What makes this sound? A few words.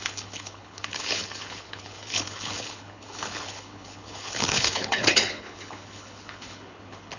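plastic packaging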